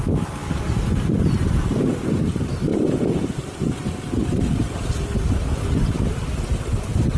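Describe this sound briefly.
Wind buffeting the microphone: an irregular low rumble that rises and falls in gusts.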